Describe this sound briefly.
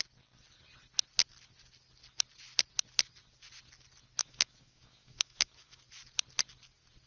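Computer mouse button clicks, sharp and often in quick pairs, at irregular intervals over a faint steady low hum.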